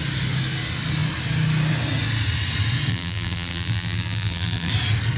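Small drone's propellers and motors whining steadily in flight, a high whine over a low hum, cutting off suddenly near the end.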